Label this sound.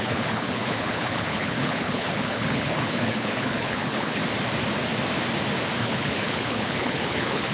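waterfall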